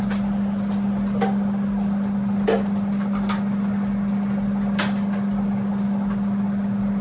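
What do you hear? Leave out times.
Bathroom cleaning by hand: scattered light knocks and brief rubbing as items are handled and surfaces wiped with a gloved hand, over a steady low hum.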